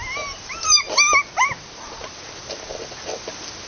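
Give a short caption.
Miniature Pinscher puppies whining and yipping in short, high-pitched cries that come and go, with a few louder clusters of cries.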